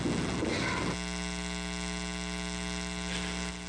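Steady electrical mains hum from the sound system, a buzzing tone with many even overtones. It becomes the main sound when the rustling room noise cuts off about a second in.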